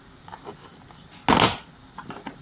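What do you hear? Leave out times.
Handling noises from fingers working close to the camera.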